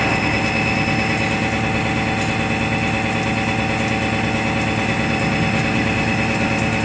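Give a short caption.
Edge milling machine's milling head running, its face cutter beveling the lower edge of a steel plate: a steady machine hum made of several steady tones.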